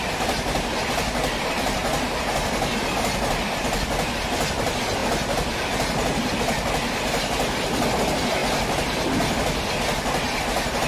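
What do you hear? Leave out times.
Rajdhani Express coaches passing close by at full speed: a loud, steady rushing noise with the rapid clickety-clack of wheels on the rails.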